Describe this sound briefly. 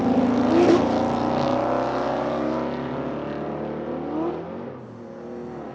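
Cars accelerating hard past with the engine pitch climbing again and again through the gears.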